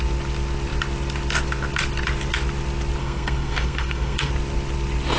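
Plastic parts of a Transformers Titans Return Overlord figure clicking and snapping as they are rotated and folded by hand: several irregular sharp clicks, over a steady low electrical hum.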